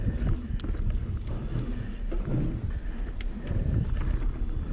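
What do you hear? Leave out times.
Mountain bike riding fast down a dirt forest trail: wind buffeting the microphone, tyre noise on the dirt, and frequent knocks and rattles from the bike over bumps and roots.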